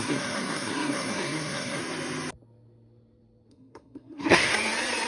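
Smeg countertop blender running steadily as it blends jerk marinade. It cuts off abruptly about halfway through, and after a short pause and a couple of faint clicks it starts up again near the end.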